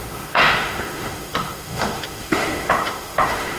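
Light clicks and taps of a metal lighting-frame rod and corner pieces being handled and fitted to a flexible LED panel, about seven separate ticks, the loudest about half a second in.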